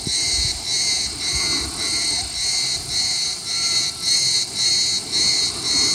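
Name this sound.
insects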